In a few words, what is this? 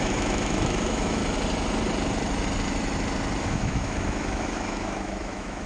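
truck engine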